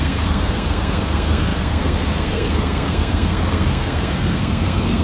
Interior Room at 41 Formby Avenue, Point Chevalier, Auckland, New Zealand - Interior Room
22 September